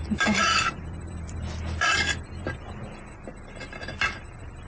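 Kitchen clatter of dishes and utensils against a cooking pot as vegetables go in: three short knocks and rattles, about half a second, two seconds and four seconds in, over a low steady hum.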